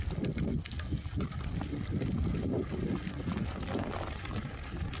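Strong, gusting wind buffeting the microphone of a bicycle-mounted camera as the bike rolls along, a constant low rumble with scattered clicks and rattles.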